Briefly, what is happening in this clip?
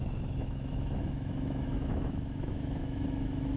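Wind buffeting the microphone of a moving motorcycle, a steady loud rumble over the engine.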